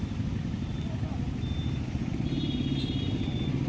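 Road traffic at a busy junction: vehicle engines running as cars and vans pass, a steady low rumble that grows a little louder toward the end.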